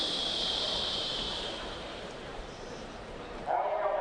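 Stadium public-address announcement ending with 'please be quiet', followed by a hushed open-air stadium ambience: a hiss that fades out about two seconds in over a low steady rumble, then a voice starting again near the end.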